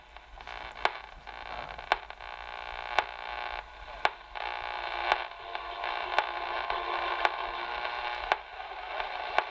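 Channel Master 6506 transistor radio hissing with AM static from its small speaker as it is tuned between stations, the hiss slowly growing louder. A sharp click cuts through it about once a second.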